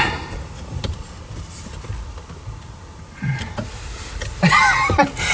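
A few light clicks and knocks from working at a truck's steering column to pull the turn signal switch lever, which will not come off. Near the end comes a man's short strained grunt and a breathy exhale.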